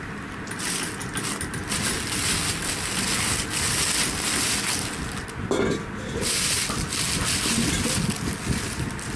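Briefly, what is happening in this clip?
Thin plastic shopping bag crinkling and rustling in irregular bursts as a kitten moves inside it and a dog noses into it.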